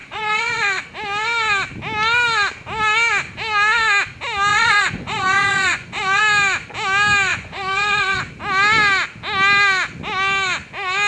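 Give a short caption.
Hand-blown predator call giving jackrabbit distress cries, a run of loud, reedy wails, each rising and falling, with short gaps between; the last few come shorter and quicker. The cries imitate a rabbit in distress to lure in a coyote.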